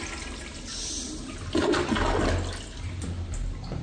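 Antique Standard Madera toilet flushing, water rushing and swirling down the bowl. It surges loudest about two seconds in, then dies down.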